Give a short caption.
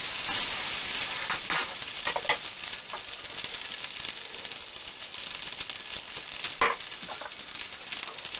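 Fried rice sizzling in a steel wok as a metal wok spatula stirs and tosses it, with a steady frying hiss broken by frequent irregular scrapes and clanks of the spatula against the pan.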